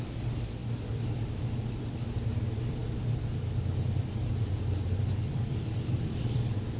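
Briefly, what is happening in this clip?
Steady low hum or rumble in the room background, even throughout, with no other distinct sound standing out.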